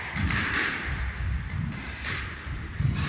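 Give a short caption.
A squash rally: the ball thuds repeatedly off rackets and walls, with short high squeaks from shoes on the court floor.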